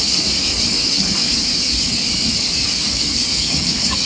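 Steady high-pitched insect chorus, with a low wind rumble on the microphone underneath.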